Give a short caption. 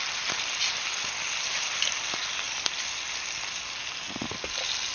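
Food sizzling in a frying pan on a wood campfire: a steady hiss with scattered crackles and pops from the burning wood.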